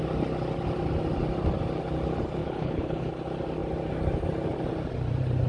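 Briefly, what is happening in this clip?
Motorcycle engine running steadily at riding speed, under wind and road noise.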